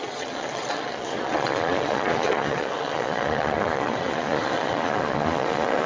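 Class 150/2 Sprinter diesel multiple unit approaching, its engine and wheels on the rails growing steadily louder, with a few sharp clacks as it comes on.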